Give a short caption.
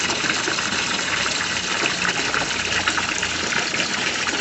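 Water splashing and trickling steadily into an aquaponics fish tank.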